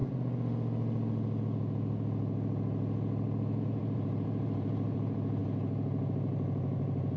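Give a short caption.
The original 1971 Pontiac Bonneville's 455 V8, a two-barrel car with single exhaust and points ignition, is running steadily while it warms up after a cold start without choke.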